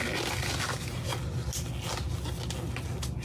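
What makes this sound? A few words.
rustling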